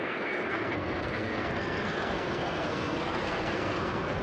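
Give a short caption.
Jet engines of a Panavia Tornado and an AMX flying past in formation.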